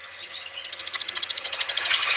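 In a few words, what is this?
electric drill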